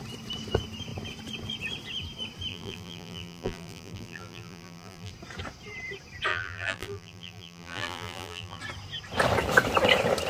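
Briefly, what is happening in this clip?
Animal calls outdoors.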